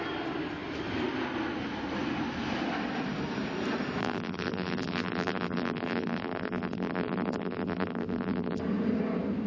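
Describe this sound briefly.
Jet airliner passing over.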